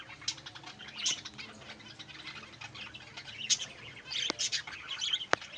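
Small cage birds chirping in an aviary: many short, high chirps and tweets overlapping at an irregular pace. Two sharp clicks come near the end.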